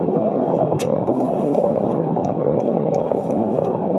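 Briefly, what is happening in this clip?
Steady car-cabin noise while driving: an even rush of road and engine noise, with a few faint clicks.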